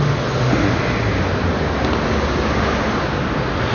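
Steady low rumble of road traffic, with a faint low engine-like hum fading out in the first half-second.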